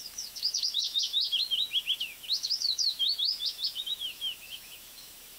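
A songbird singing: two rapid phrases of short, quickly falling high notes, each about two seconds long, the second phrase slowing and dropping lower before it ends about five seconds in.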